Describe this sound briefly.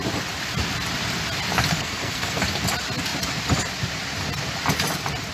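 4×4 jeep driving over a wooden-plank bridge, with its engine running and the cab rattling and knocking again and again throughout.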